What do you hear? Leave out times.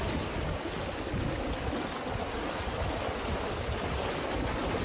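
Steady rush and splash of sea water streaming past a Windsurfer LT board sailing through chop, with wind buffeting the microphone in low gusts.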